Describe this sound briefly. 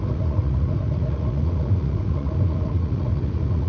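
Cummins ISL9 diesel engine of a 2009 NABI 40-SFW transit bus running under way, heard from inside the bus as a steady rumble.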